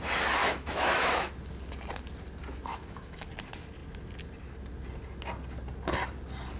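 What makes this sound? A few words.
masking tape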